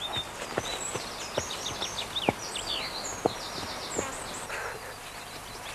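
Hooves of a horse on a grassy track, a few single knocks about a second apart that die away in the first half. Over them a small bird sings quick runs of short high chirps.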